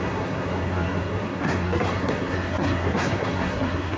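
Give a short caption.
Passenger cars of an excursion train rolling past close by, their wheels clicking over rail joints in quick groups over a low steady hum.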